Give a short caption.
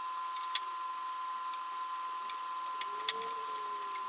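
Sped-up (6x) workshop audio of steel parts being handled on a steel welding table. Scattered clicks and light knocks sit over a steady high hum.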